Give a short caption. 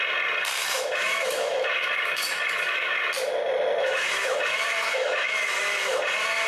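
RC excavator's electric motors and gearboxes whining as the boom, arm and bucket move, starting, stopping and changing pitch in several runs, with clicks from the gears in the later runs.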